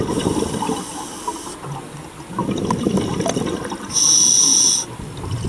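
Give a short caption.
Scuba diver breathing through a regulator underwater.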